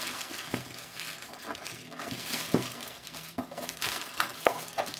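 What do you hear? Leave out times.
Plastic poly mailer bag crinkling and crackling as hands handle it, rip it open and pull a cardboard box out of it, with irregular sharp crackles throughout.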